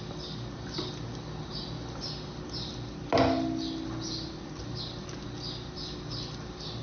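An aluminium cooking pot clanks once about halfway through and rings briefly as raw beef steaks are tipped into it from a plastic bowl. Under it run a steady low hum and faint, regular high chirps, about three a second.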